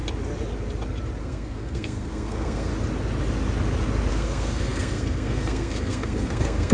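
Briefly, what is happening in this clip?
A fishing boat's engine runs steadily under way, a low hum throughout.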